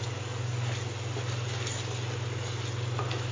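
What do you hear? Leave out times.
Wooden spatula stirring and scraping wet onion-tomato masala in a clay pot.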